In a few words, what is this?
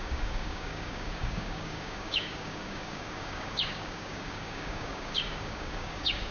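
bird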